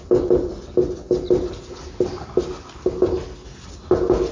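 Marker pen writing on a whiteboard: a run of short squeaks, a few strokes each second at an uneven pace, as letters are drawn.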